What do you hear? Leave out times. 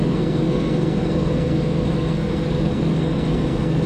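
Robinson R44 helicopter in steady flight: the even drone of its six-cylinder piston engine and rotors, holding one unchanging pitch.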